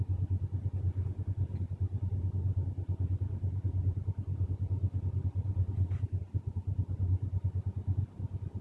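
A steady low rumble, with a faint click about six seconds in.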